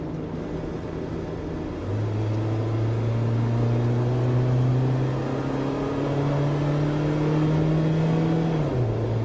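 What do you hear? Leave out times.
Car engine and tyre noise heard from inside the cabin while accelerating onto an expressway.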